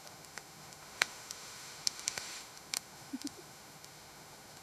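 Campfire crackling: irregular sharp pops and snaps of burning wood, the loudest a little over a second in and a cluster between two and three seconds. Two brief low-pitched tonal sounds come close together about three and a half seconds in.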